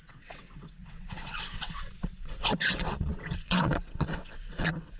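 Water splashing and sloshing around the camera as it is dipped into the sea, then several sharp knocks and splashes from fish being handled in water in the bottom of the boat, over a steady low rumble.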